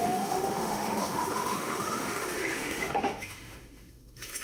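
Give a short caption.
Water pouring into a vessel, its pitch rising steadily as the vessel fills.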